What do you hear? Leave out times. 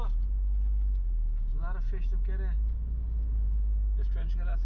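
Steady low road and engine rumble inside a moving car's cabin, with muffled voices now and then in the first two-thirds.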